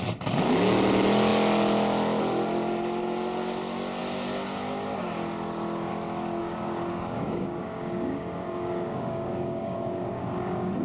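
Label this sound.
drag car engine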